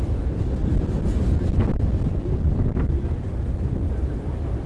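Freight auto rack cars rolling over a steel trestle bridge: a loud, steady rumble of wheels on rail, with wind buffeting the microphone. Two short sharp sounds stand out, about two and three seconds in.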